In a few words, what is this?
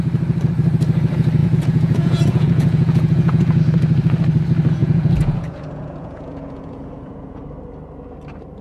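motorcycle engine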